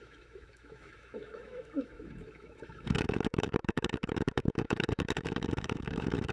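Muffled underwater hush, then about three seconds in, loud close crackling and rushing of bubbles and churned water against an underwater camera's microphone as swimmers kick past.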